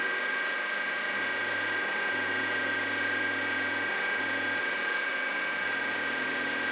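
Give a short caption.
Grizzly G0755 mill/drill running with a steady high-pitched motor whine while drilling into a workpiece held in the vise. A low hum comes and goes several times.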